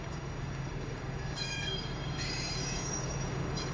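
Train moving through a station: a steady rumble with a low hum. About one and a half seconds in, high metallic wheel squeals come in and go on for about two seconds.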